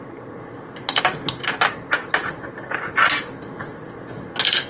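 Small, sharp, irregular clicks and taps of a circuit board and wiring being handled and pressed into place inside a metal gas-detector enclosure. They start about a second in, pause briefly, and cluster again near the end.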